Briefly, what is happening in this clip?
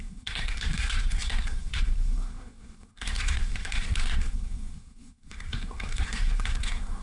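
Rapid typing on a computer keyboard, in several runs of keystrokes separated by short pauses.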